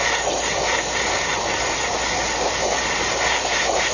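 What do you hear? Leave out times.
Gravity-feed airbrush spraying paint.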